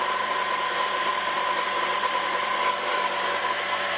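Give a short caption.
A belt grinder runs with a steady whine as a 5160 steel sword blade is held to the belt.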